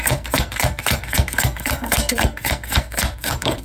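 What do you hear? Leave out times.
Deck of tarot cards being shuffled by hand.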